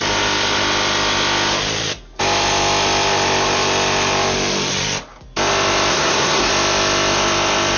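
Pneumatic air hammer with a long flat chisel bit cutting through the rusted rear sheet metal of a 1972 Mustang Mach 1. It is very loud and runs in three long bursts with short breaks between.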